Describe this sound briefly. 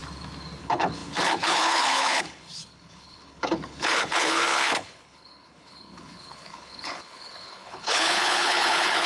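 A handheld power tool, drill-like, run in repeated bursts: four long runs and a few short trigger blips. Each run ends in a whine falling in pitch as the motor winds down.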